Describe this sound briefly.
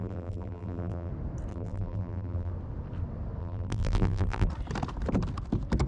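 Steady low wind rumble on the microphone over open water.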